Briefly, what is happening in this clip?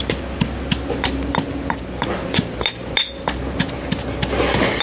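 Stone pestle pounding in a stone mortar.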